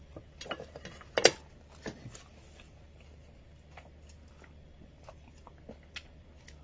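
A few light clinks and knocks of cutlery and crockery at the table, the loudest about a second in, then scattered faint clicks over a low steady hum.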